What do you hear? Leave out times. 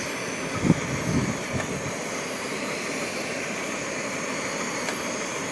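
Coleman 533 pressurised liquid-fuel camp stove burner running with a steady rushing roar under a rack of toasting bread.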